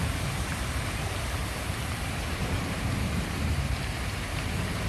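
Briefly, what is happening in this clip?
Water from a large fountain's jets spraying and splashing into the basin: a steady rushing hiss with a heavy low rumble underneath.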